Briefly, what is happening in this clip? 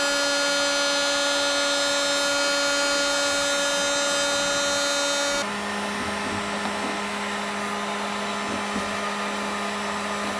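Electric heat gun blowing steadily, a hiss of air with a motor whine, softening the old decals on a wooden pinball cabinet so they can be scraped off.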